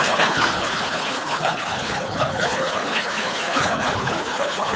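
Audience laughing, a crowd's mixed chuckles and laughter that slowly die down.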